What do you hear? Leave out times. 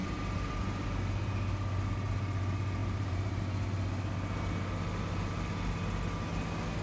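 Tractor engine running steadily as the tractor drives along the road, heard from inside the cab, with a low, even hum throughout.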